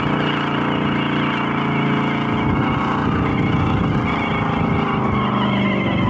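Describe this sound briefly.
AMC muscle car doing a burnout: the engine is held at steady high revs while the rear tyres spin and squeal.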